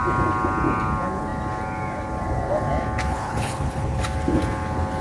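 A faint, steady buzzing hum made of several held tones at fixed pitch. The higher tones fade out about a second in, and a few faint ticks come later.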